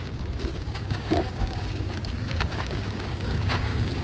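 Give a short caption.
A dry, gritty sand-and-cement block crushed and crumbled between the hands: continuous gritty crunching, with many small sharp cracks as grains and lumps break off and fall onto loose sand.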